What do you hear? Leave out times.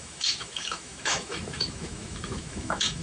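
Someone eating boiled crawfish: scattered sharp cracks and wet smacks of crawfish shells being broken, sucked and chewed, over a faint low hum.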